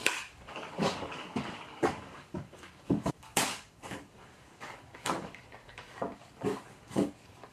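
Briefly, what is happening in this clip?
Handling sounds of measuring and marking a sheet of foam insulation board: a steel tape measure being pulled out and laid on the board, and a pencil drawing along it. The sound is scattered clicks, taps and light scrapes.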